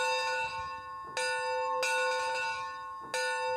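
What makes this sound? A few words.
locomotive bell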